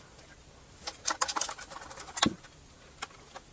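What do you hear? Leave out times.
Two small screws being driven by hand with a screwdriver into the plastic gearbox and motor assembly of a Gtech AirRam cordless vacuum. The sound is quiet, light rapid clicking that comes in several short bursts with pauses between them, plus a couple of single sharp knocks.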